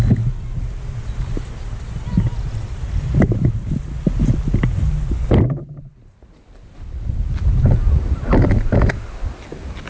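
Wind buffeting the camera's microphone as a low rumble, mixed with knocks and rustles from the camera being handled and moved. The rumble dies away for about a second past the middle.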